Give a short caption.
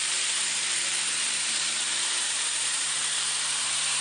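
Modified pulling tractor's V12 diesel engine running flat out under load during a pull.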